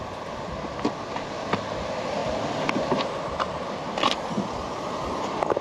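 A car's rear tailgate being unlatched and lifted open: a few light clicks and knocks, two close together near the end, over a steady rushing background noise.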